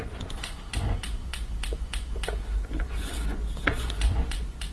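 Handling noise from a microphone cable being moved about: irregular light clicks and rubs over a steady low hum.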